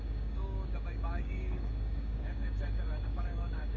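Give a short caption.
Helicopter cabin noise in flight: a loud, steady rumble from the engine and rotor, with a steady whine of several held tones above it.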